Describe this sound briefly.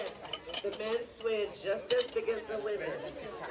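Indistinct talking and chatter of several voices, softer than close speech, with a few light clinks.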